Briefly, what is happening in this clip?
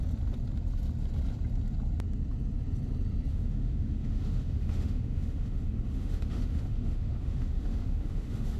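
Car driving along a road: a steady low rumble of road and engine noise, heard from inside the cabin.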